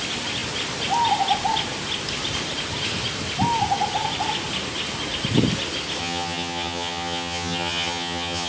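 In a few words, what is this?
animal call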